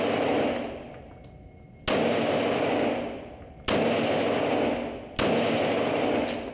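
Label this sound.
pistol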